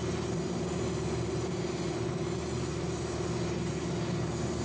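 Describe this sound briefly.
Steady machinery drone from running rooftop HVAC equipment.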